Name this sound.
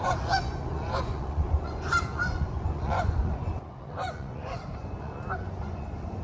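goose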